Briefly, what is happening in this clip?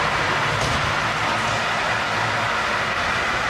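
Road traffic: a steady rush of passing cars' tyres and engines that slowly swells and eases.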